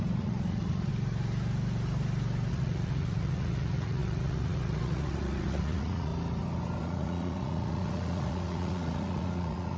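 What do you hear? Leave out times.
A Kawasaki Brute Force ATV's engine running as the quad rides along a rough trail.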